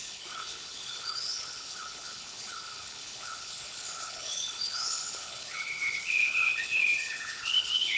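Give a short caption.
Forest birds singing: many short whistled notes rising and falling, over a steady hiss.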